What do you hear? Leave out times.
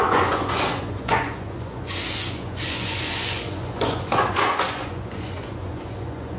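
Aerosol cooking spray hissing in several short bursts as a clear plastic container is greased.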